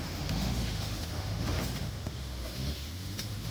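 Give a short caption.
Mitsubishi L200 pickup's engine running under load as it crawls through forest undergrowth past the camera and away.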